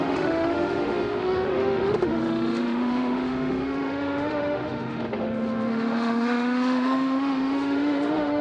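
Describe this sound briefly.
GT3 race car engine accelerating hard.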